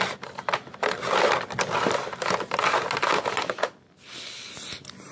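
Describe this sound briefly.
Irregular rustling and crinkling close to the microphone, broken by scattered sharp clicks and knocks, coming in stop-start patches: things being handled around an upright vacuum cleaner, which is not running.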